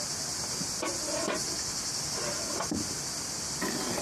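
A steady high-pitched chorus of crickets, over which a metal spoon knocks sharply against an earthenware bowl a few times: twice between one and one and a half seconds in, then a quick double click near three seconds.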